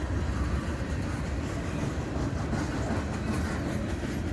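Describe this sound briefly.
Freight cars of a mixed manifest train rolling past.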